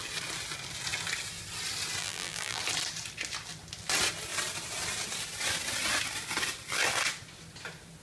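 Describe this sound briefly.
Rustling and crinkling of something being handled.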